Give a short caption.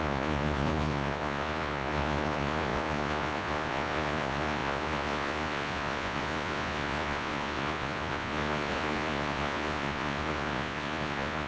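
Steady rushing wind buffeting the microphone, with a dirt bike's engine running under it.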